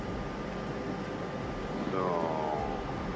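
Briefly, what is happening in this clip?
Airbus A320 flight deck noise on approach: a steady rush of airflow and air conditioning that swells gradually.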